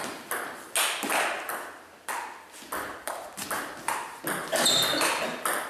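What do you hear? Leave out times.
Table tennis rally.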